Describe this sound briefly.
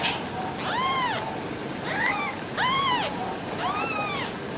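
Nine-day-old Persian kittens mewing.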